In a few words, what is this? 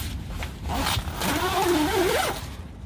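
squeak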